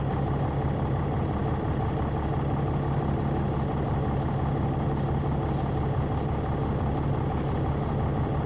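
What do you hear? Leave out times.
Caterpillar C9 ACERT diesel engine of a Neoplan AN459 articulated transit bus idling with a steady, even hum, heard from inside the bus cabin.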